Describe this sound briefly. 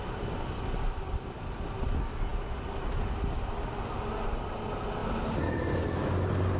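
Wind rumbling on the microphone and road noise from a bicycle riding along asphalt.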